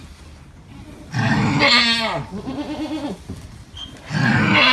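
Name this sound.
goat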